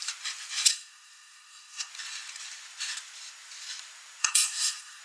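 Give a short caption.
Kitchen knife slicing shiitake mushrooms on a bamboo cutting board.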